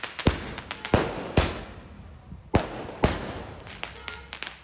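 Multi-shot fireworks cake firing from the ground: a run of sharp bangs at uneven intervals, about six loud ones with many smaller cracks between, each trailing off in echo.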